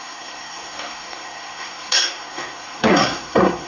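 Three sharp knocks of hard objects, each with a short ringing tail: one about halfway through, then the loudest about a second later, and a third soon after it.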